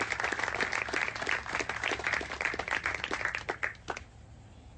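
A group of people clapping and applauding, thinning out and stopping about four seconds in.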